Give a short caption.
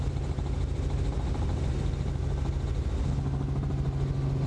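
Light helicopter in flight, heard from inside its cabin: a loud, steady drone of engine and rotors with a low hum.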